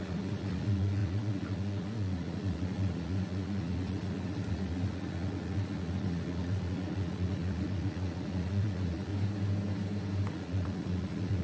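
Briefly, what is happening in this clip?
A steady low mechanical hum, like a motor or fan, runs throughout. Faint scrapes and taps come from a spatula stirring a thick milk mixture in a nonstick pan.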